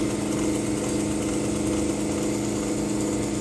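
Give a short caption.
Electric potter's wheel running at a steady speed, its motor giving a constant hum.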